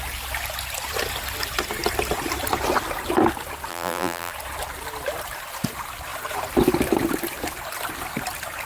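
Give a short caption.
Shallow river water trickling steadily, with scattered short clicks and knocks.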